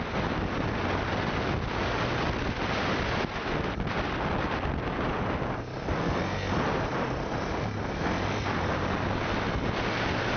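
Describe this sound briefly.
Dirt bike engine running while the bike rides along, heavily mixed with wind rumble on a fork-mounted action camera's microphone.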